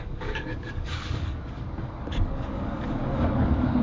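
The Club Car DS engine's flywheel is turned by hand with a whirring rush that grows louder, after a click near the start. The turning checks whether the new ignition coil rubs on the flywheel.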